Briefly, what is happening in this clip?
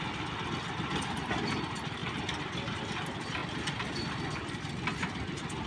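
Small engine of a homemade tractor-based crop-sprayer rig running steadily as the machine drives along.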